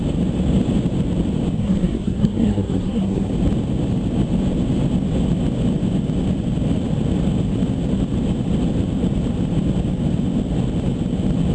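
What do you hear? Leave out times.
Boeing 737-200 Advanced's Pratt & Whitney JT8D turbofan engines running steadily in flight, heard inside the cabin as a low, even rumble with a thin high whine above it.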